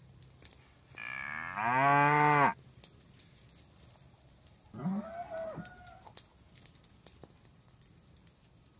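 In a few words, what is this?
calf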